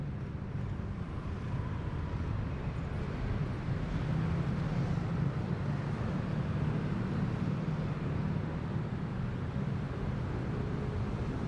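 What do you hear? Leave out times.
City street traffic noise, mostly motor scooters passing close by, with a steady low engine and tyre rumble.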